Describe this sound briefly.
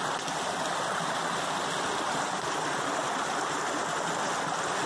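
Small rocky forest stream rushing steadily over stones and little cascades, with a few light clicks.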